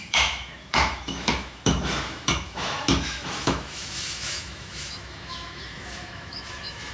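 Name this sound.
knocking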